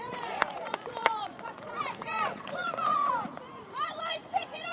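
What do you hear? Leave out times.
Shouting voices of players and spectators across an open football pitch.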